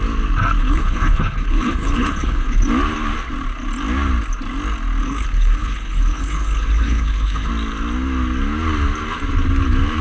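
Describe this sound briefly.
Dirt bike engine on a rough trail, its pitch rising and falling over and over as the throttle is opened and closed.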